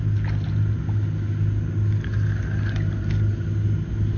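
A steady low engine drone with a slight pulse, and a few faint clicks above it.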